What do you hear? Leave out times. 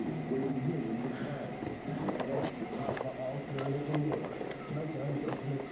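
Indistinct speech from a television programme playing in the room, over a faint steady high whine.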